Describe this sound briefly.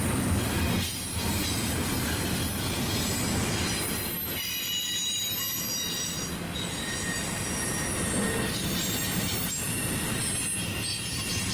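Double-stack intermodal freight cars rolling past on a curve, their steel wheels squealing against the rails in high-pitched tones that come and go over a steady rumble of wheels on track. The squeal is flange squeal from the curve.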